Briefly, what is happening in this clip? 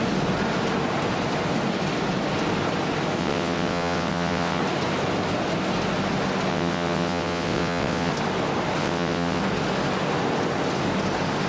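Machinery of a Tyrannosaurus waste-shredding line running, with the Monster 9905Z shredder and its steel conveyors: a loud, steady industrial din without breaks.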